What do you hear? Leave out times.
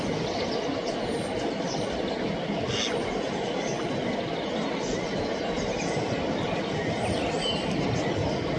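Steady rush of flowing river water.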